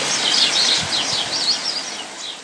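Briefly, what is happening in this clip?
Soft steady hiss of rain with an occasional chirp.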